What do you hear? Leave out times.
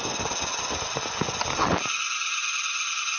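Steady high-pitched drone of a forest insect chorus.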